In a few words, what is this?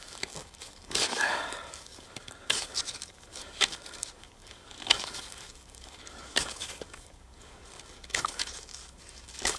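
whittling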